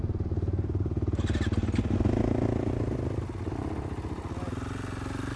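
Off-road motorcycle or quad engine idling with a steady rapid pulse, its pitch lifting briefly about two seconds in before settling back to idle. A couple of sharp clicks come just before that.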